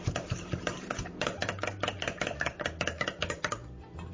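A spoon beating a raw egg in a stainless steel mixing bowl: rapid clicking and scraping of the spoon against the bowl, several strokes a second, stopping about three and a half seconds in.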